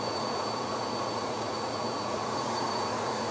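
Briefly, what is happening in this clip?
A vacuum cleaner running steadily, its motor giving a constant high whine over the rush of air.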